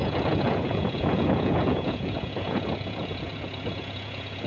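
A fishing boat's engine idling steadily, with water splashing around the hull.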